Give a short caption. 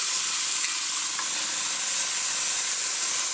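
Airbrush spraying thinned paint.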